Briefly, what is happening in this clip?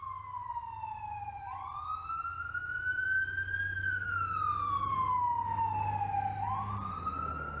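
Emergency vehicle siren wailing as it passes.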